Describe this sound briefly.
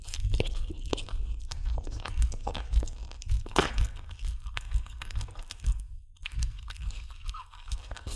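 Kitten gnawing and chewing on a raw chicken drumstick: a continuous run of small, quick crunching bites close to the microphone.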